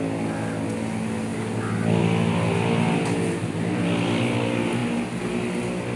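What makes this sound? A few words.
vehicle engine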